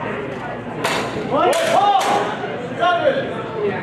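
A fast exchange with steel training longswords: two sharp strikes about half a second apart near the middle, with shouts over and just after them.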